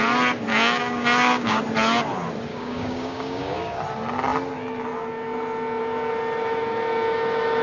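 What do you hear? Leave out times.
Snowmobile engines revving, several at once, their pitch sliding up and down.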